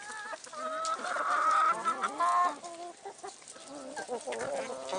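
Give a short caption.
A flock of chickens, Brahmas among them, clucking and calling.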